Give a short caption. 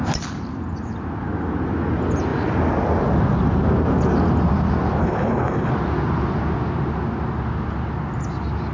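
Golf driver striking a ball off the tee.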